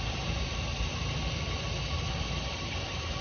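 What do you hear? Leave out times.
Diesel running from a fuel-pump nozzle into a plastic jerrycan, over a steady low mechanical hum.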